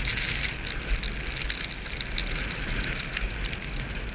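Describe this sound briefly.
Skis sliding over snow: a hissing, crackly swish that swells and fades in long strokes, with a few sharp clicks now and then.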